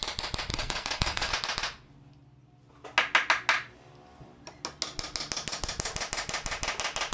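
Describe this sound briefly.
Hammer driving nails into the wooden leg of a bed frame.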